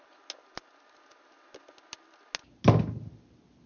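Sharp plastic clicks and cracks as the case of a burnt relay is pried open with a small tool, then one heavy dull thump about two and a half seconds in.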